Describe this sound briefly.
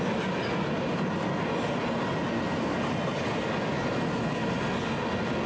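Union Pacific freight train of covered hopper cars rolling past: a steady, loud sound of steel wheels running on rail, with no break or change.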